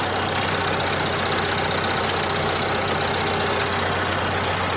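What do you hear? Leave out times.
Farm tractor's diesel engine running steadily while the tractor creeps along the field rows, heard from the driver's seat.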